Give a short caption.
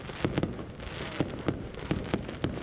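Fireworks display.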